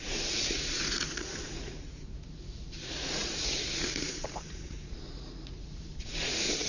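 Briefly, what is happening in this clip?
Hairbrush drawn through long hair close to a binaural microphone.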